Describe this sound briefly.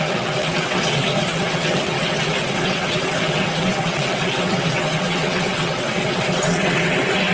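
Chicken curry bubbling as it simmers in a pan, over a steady mechanical hum.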